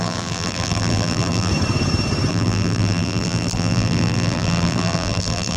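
Road traffic: a low vehicle engine rumble that swells as it passes about four seconds in, with a few faint clicks near the end.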